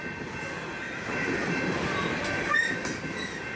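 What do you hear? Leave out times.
BNSF coal train's hopper cars rolling past at close range: a steady rumble and clatter of steel wheels on the rails.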